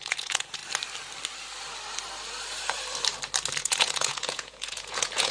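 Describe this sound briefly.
Leather-gloved hands squeezing and crinkling a plastic crisp packet.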